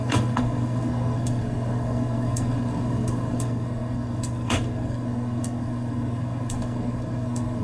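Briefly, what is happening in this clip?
Computer mouse clicking while the grab tool is dragged over the mesh. Faint clicks are scattered throughout.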